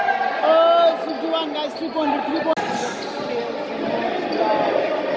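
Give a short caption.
Basketball bouncing on an indoor court during live play, with players and spectators shouting and calling out throughout, echoing in a large hall.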